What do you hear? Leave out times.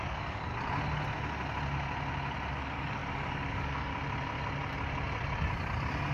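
A 2007 International 7600 bulk feed truck's diesel engine running steadily, with whining tones that come and go in stretches while the unloading auger is raised.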